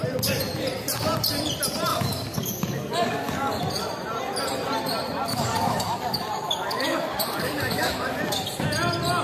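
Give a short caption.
A basketball game on an indoor court: the ball bouncing on the wooden floor amid overlapping voices of players and onlookers calling out, with no clear words.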